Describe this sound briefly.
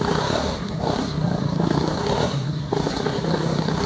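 2009 Yamaha Grizzly 700 ATV's single-cylinder engine revving up and down while stuck in deep mud, its 29.5-inch Outlaw 2 tires spinning.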